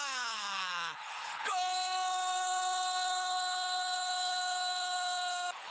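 Football commentator's drawn-out goal cry: a falling shout, then one long, steady, held note for about four seconds that cuts off abruptly near the end.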